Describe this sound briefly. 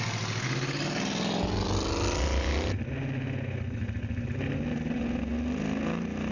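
LS3 V8 engine of an RCR Ferrari 330 P4 replica race car driving on the road, its revs climbing and dropping back several times as it accelerates through the gears.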